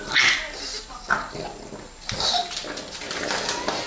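A baby and a pug playing: a few short vocal sounds from the baby and small noises from the dog, the loudest about half a second in.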